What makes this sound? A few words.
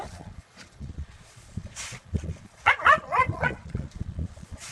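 dog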